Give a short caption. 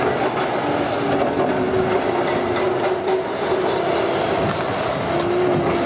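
Heavy diesel engine of a truck-mounted Skagit tower yarder running under load, its pitch stepping up and down as it works the cable drums.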